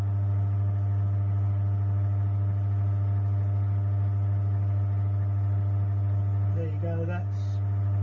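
Milling machine spindle running, turning a hole centre finder in the bore of a rotary table: a loud, steady, even hum with a low fundamental and a ladder of overtones.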